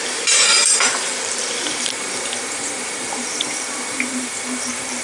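Whole cinnamon, cloves and cardamom frying gently in ghee in a kadai, with a short burst of crackling about half a second in and a few sharp pops, the last about two seconds in.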